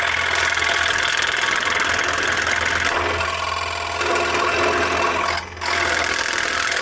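Scroll saw running over a steady motor hum, its blade cutting thin plywood. The loosely held workpiece chatters and rattles against the table as the up-and-down blade lifts it: the wobble that comes from not holding the piece down firmly. The cutting noise drops away briefly twice.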